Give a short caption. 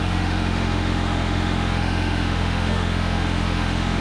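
Tractor diesel engine running steadily at an even speed, with no revving or change in pitch.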